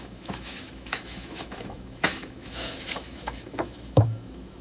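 Oracle cards being handled: quick paper rustles and soft flicks as a card is drawn from the deck. Two soft thumps come near the end.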